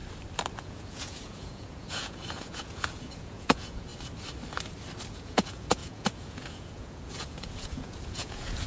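Digging in dry soil with a metal blade: irregular sharp strikes and scrapes as the blade chops into the earth, a few louder knocks about three and a half and five and a half seconds in.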